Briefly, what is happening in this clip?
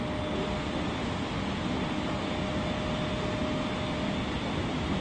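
Cabin running sound of a JR East 701 series 1500-subseries electric motor car at speed: a steady wheel-on-rail rumble with steady humming tones.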